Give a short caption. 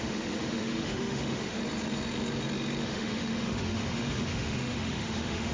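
Cordless drill boring through a metal seat bracket to enlarge a slot.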